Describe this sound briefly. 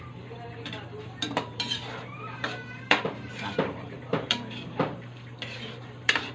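A spoon clinking and scraping against a metal wok at an irregular pace while a thick sauce is stirred, over a steady low hum.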